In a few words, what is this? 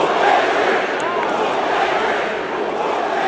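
crowd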